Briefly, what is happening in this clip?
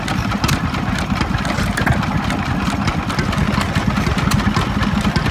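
Vintage open-flywheel stationary engines running, a steady engine sound with sharp knocks now and then.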